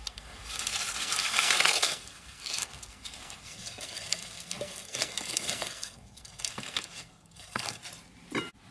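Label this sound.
spinach leaves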